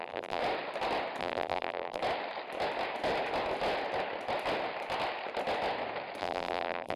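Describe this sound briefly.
Continuous barrage of fireworks and firecrackers.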